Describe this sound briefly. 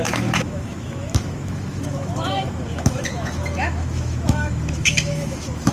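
A volleyball rally: several sharp slaps of hands and arms striking the ball, spaced irregularly through the rally, with players calling out and voices around the court.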